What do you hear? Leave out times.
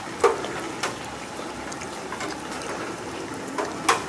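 Cats eating wet food from plastic trays.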